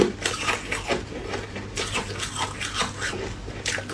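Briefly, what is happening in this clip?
Packed shaved ice with embedded ice cubes being bitten and chewed close to the microphone: a dense, irregular run of crisp crunches and crackles.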